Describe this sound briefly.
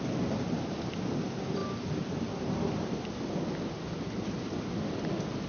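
Steady rain falling.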